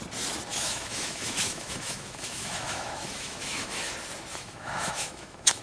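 Sleeping bag and clothing fabric rustling in irregular bursts as someone shifts and pulls the bag's hood around her, with one sharp click near the end.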